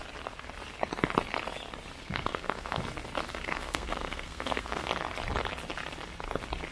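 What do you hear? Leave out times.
Footsteps on a walking path in light rain, with irregular small taps of raindrops on an umbrella overhead.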